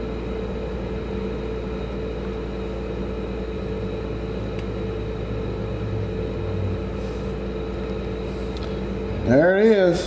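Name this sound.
hand tools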